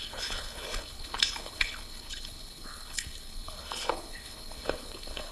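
Close-miked eating sounds: fingers mixing rice and curry on a paper plate, then chewing and wet lip smacks, heard as a scatter of soft clicks and smacks.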